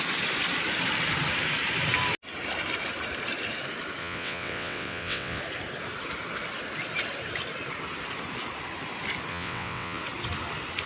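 Muddy floodwater rushing and pouring over the edge of a flooded field. About two seconds in, the sound cuts off abruptly, then continues as a quieter, steady wash of flowing water with scattered faint clicks.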